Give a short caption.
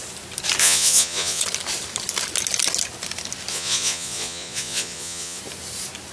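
Belts being handled on a store rack: metal buckles and plastic hangers click and rattle against each other.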